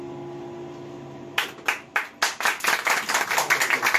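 The last acoustic guitar chord rings and fades, then a small audience starts clapping about one and a half seconds in: a few separate claps at first, quickly filling into steady applause.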